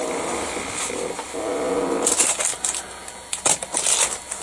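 Plastic model-kit parts and their packaging being handled: rustling and light clicks in the second half, with one sharp click a little after halfway as the loudest sound. A faint low hum-like sound runs through the first two seconds.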